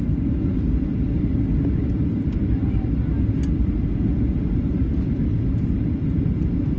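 Steady, loud cabin rumble of a Boeing 737-800 on approach with its flaps extended: airflow over the fuselage and wing mixed with its CFM56-7B turbofans, heard from a window seat. A faint tick sounds about three and a half seconds in.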